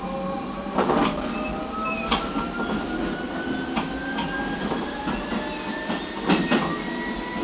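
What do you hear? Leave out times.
Running sound of a Keio 7000 series motor car (DeHa 7052) with field-chopper control, heard inside the car. The traction motor whine climbs steadily in pitch as the train gathers speed. Rail-joint clicks come and go.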